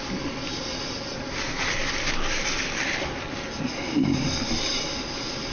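Soft mouth sounds of closed-mouth chewing of fried chicken, with breathy nasal hissing, and faint handling noise as fingers pick at chicken pieces in a plastic takeout tray. A brief low hum a little past the middle.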